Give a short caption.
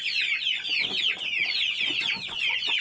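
A brood of chicks peeping without pause, a dense chorus of rapid falling chirps, with hens clucking now and then.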